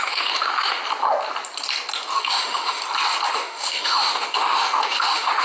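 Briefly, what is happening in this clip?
Close-up mouth sounds of raw cornstarch being eaten off a spoon: a continuous run of small crunching, squishing clicks as the powder is chewed.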